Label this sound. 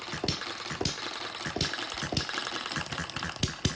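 hit-and-miss engine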